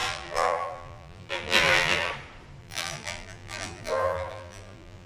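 Handling noise of a smart door lock's front panel and metal lever handle as the handle is moved to the other side and refitted: a few irregular clicks and scrapes, the loudest about one and a half seconds in.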